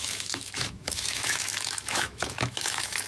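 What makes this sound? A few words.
slime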